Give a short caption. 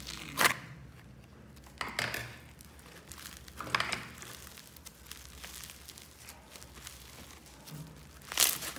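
Hands pulling and squeezing slime, including yellow foam-bead floam: crackling, tearing squishes in scattered bursts.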